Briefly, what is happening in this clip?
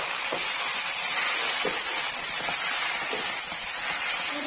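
Leafy greens stir-frying in a wok over a wood fire: a steady sizzle.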